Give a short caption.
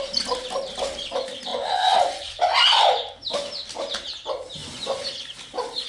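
Newly hatched chicks peeping constantly in a high pitch while a broody hen clucks lower down.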